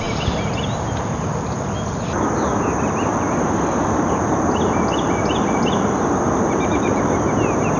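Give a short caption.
Insect chorus of crickets and katydids: a steady high-pitched drone with repeated rhythmic chirping trills over it, and a low hum underneath at times.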